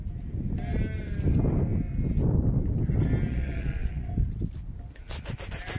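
Sheep bleating, with wavering calls about one second and three seconds in, over a loud, even low noise. A quick run of clicks near the end.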